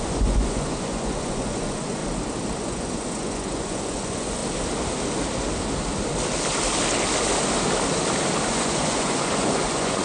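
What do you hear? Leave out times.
Steady rushing water of a mountain waterfall.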